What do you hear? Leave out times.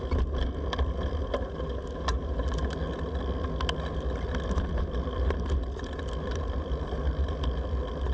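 Steady traffic noise from cars on a multi-lane road, under a heavy low rumble of wind on an action camera's microphone as it moves along.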